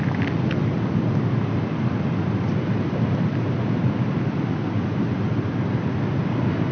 Neringos sav., Lithuania - Field Near the Art Colony
Recordist: Aleksandar Baldazarski
Description: In the field near the Nida Art Colony. Subtle bird sounds in the distance, cars in the background and wind noises. Recorded with ZOOM H2N Handy Recorder.
4 August, 17:44